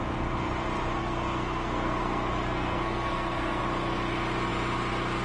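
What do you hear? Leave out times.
Small gasoline generator engine running steadily, powering the welding machine. Near the two-thirds point there is a brief loud sound that falls in pitch.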